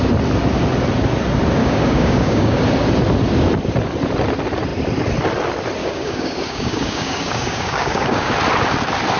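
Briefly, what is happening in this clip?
Rear-engined diesel intercity coach running close by.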